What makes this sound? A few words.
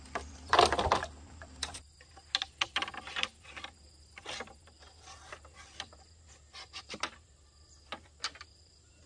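bamboo strips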